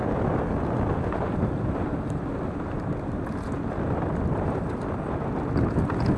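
Mountain bike riding over a dirt forest trail: steady wind buffeting on the microphone mixed with tyre rumble and frame rattle, with one sharp knock near the end.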